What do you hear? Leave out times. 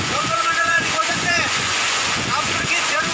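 A man speaking loudly in the open, with steady wind buffeting the microphone underneath his voice.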